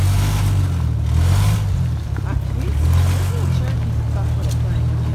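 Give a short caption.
Jeep engine running at low speed with a steady deep rumble as the vehicle creeps forward.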